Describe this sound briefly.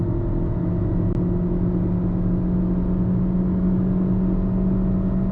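Fiat Panda's 1.1-litre four-cylinder petrol engine under sustained acceleration, its note climbing slowly in pitch as the car gains speed, over steady road and wind noise.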